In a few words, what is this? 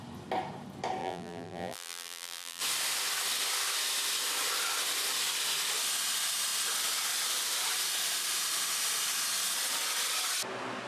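belt grinder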